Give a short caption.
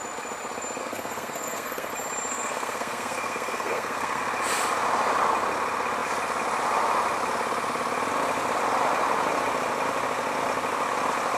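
Hyosung GT125R's 125 cc V-twin engine running at low road speed, with wind noise on the microphone.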